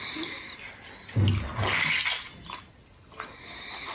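Water sloshing and dripping as hands squeeze and pull apart soaked silkworm cocoons in a glass bowl of warm water. There is a louder slosh around the middle, with small wet clicks throughout.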